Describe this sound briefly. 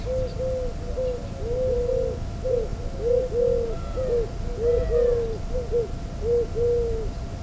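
Pigeon cooing: a long run of short, low, arched notes, many coming in pairs, with faint higher chirps from other birds now and then.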